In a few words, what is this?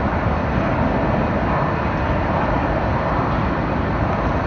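jet engine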